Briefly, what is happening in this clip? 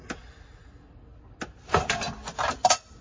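Kitchen clatter: a series of knocks and clunks, like cookware and cupboard doors being handled.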